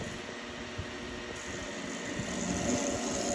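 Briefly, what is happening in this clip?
Besly Model 318 horizontal disc grinder running, a steady electric-motor hum.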